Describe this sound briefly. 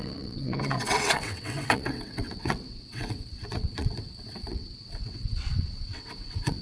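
Sharp metal clicks and knocks from a PTR-91 rifle being handled and reassembled on a wooden bench.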